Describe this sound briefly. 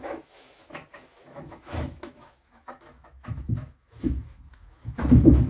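Light knocks and taps of wooden parts and small hardware being handled.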